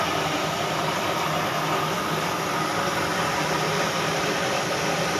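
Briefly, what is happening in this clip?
Village flour mill (aata chakki) and its grain-cleaning sieve running steadily, driven by an old diesel engine.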